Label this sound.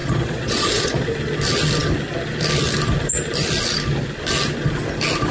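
ratchet wrench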